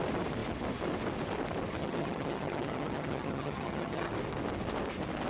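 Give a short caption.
Wind buffeting the microphone at the open door of an express train coach running at about 105 km/h, over the steady rush and rapid ticking clatter of the coach's wheels on the rails.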